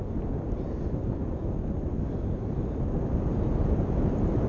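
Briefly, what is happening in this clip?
Steady, loud wind noise on an action camera's microphone from the airflow of a tandem paraglider in flight, a low rushing with no clear tone.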